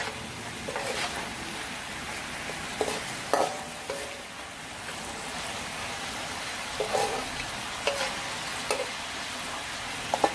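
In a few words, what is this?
stir-fry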